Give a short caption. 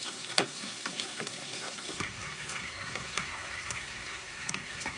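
Mortadella scraps, chopped green bell pepper, garlic and onion frying in a nonstick pan with a steady sizzle. A slotted spatula scrapes and taps against the pan as the mix is stirred.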